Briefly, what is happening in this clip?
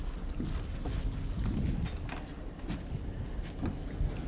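Spinning reel being cranked while jigging a metal jig, its gears ticking, over a steady low rumble with wind on the microphone.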